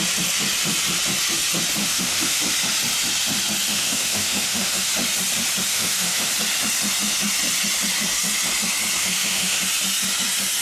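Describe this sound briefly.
Steam locomotive letting off a loud, steady hiss of steam.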